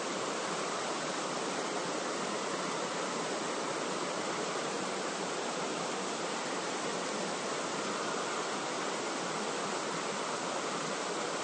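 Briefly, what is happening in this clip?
Mountain river rushing over rocks: a steady, even rush of water.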